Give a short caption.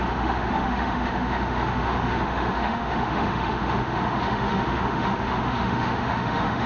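VR Class Dv16 diesel locomotive's engine idling steadily, with a fast low beat.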